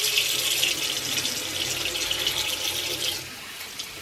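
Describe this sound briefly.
Bathroom sink tap running.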